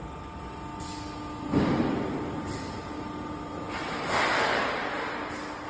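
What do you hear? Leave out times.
Fire extinguisher cabinet roll forming machine running with a steady hum.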